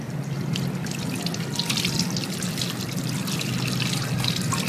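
Kitchen tap running onto a squid being rinsed by hand in a stainless steel sink: water splashing and trickling off the squid and hands, louder from about one and a half seconds in.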